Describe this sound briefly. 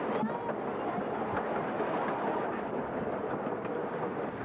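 Hermann Park's miniature train running, a steady clatter of wheels on track heard from on board.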